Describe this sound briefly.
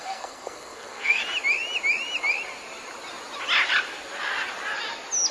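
Mixed wild birdsong: assorted short chirps, whistles and trilled calls from several birds.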